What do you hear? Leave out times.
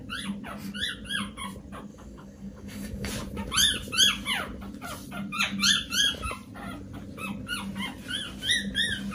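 Pomeranians whimpering: many short, high squeaks that come in quick runs.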